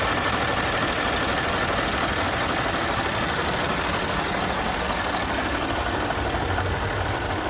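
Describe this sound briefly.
Scania G360's five-cylinder diesel engine idling steadily.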